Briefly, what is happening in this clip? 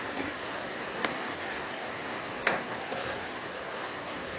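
Battered cauliflower pieces sizzling steadily in hot oil in a wok.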